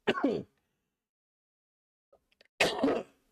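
A man clearing his throat and coughing in short bursts: one about half a second in, then three or four more in quick succession from about three seconds in.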